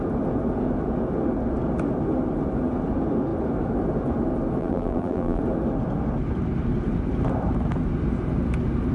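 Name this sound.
ship engine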